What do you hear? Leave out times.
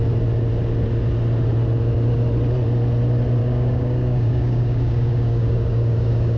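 Honda CB1000R's inline-four engine running steadily as the bike is ridden.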